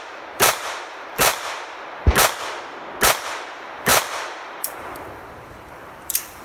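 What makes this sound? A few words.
pistol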